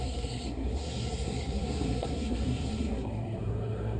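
Aerosol brake cleaner spraying from a can in a steady hiss, with a brief break just under a second in, stopping about three seconds in, over a low steady rumble.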